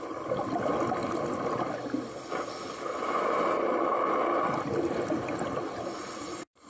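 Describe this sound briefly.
Underwater sound of scuba divers exhaling through their regulators.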